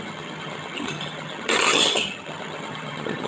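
Steel pots and utensils clattering as they are handled on a kitchen counter: one loud clatter about two seconds in, and a lighter clink near the end.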